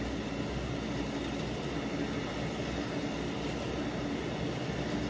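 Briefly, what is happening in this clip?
Train hauled by the Soviet-built M62 diesel locomotive M62-3536 running on the line: a steady, continuous rail rumble with a droning hum under it.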